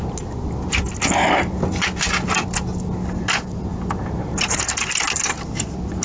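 Spin-on oil filter being unscrewed by hand from a Kawasaki Ninja 300 engine: scattered light clicks and scrapes of handling, with a sharper knock about half a second in and a cluster of scraping around four and a half seconds in.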